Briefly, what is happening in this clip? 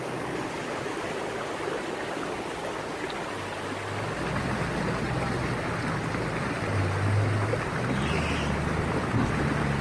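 A river rushing over rocks, with a four-wheel-drive Toyota LandCruiser ute wading through the water.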